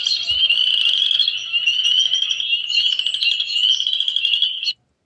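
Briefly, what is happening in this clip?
A dense chorus of frogs calling together, many high, rapid trills and peeps overlapping into one continuous sound.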